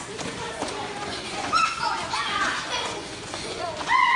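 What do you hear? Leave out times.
Children shouting and calling out as they play a running game in a gym, their voices echoing.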